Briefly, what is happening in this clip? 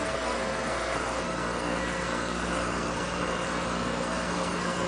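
Thermwood Model 90 five-axis CNC router spindle running a long cutter through low-density foam.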